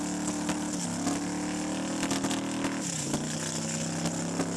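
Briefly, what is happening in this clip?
A Jeep's engine at high revs as it churns through deep mud.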